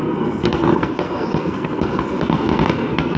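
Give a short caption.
Fireworks display.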